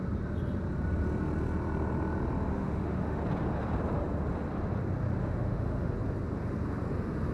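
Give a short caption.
Honda automatic scooter being ridden through city traffic.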